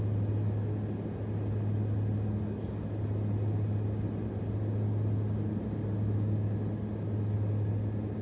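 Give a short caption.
Cabin drone of a Harbin Y-12E's twin turboprops on approach to land.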